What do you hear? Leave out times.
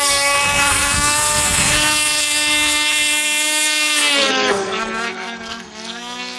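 Two-stroke snowmobile engine at full throttle racing past, held at a steady high pitch.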